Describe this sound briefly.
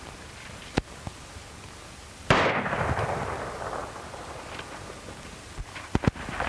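Gunshots on an old film soundtrack: several sharp shots scattered through.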